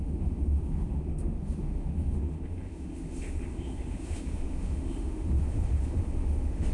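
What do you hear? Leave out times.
Running noise inside a Stadler Citylink tram-train in motion: a low rumble from the running gear and motors that swells louder a few times, with a few light knocks.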